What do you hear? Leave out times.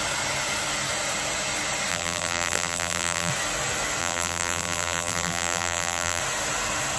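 Handheld hair dryer running steadily: a constant rush of blown air with a faint steady hum underneath.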